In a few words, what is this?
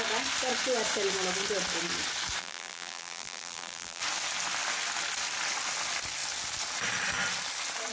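frying oil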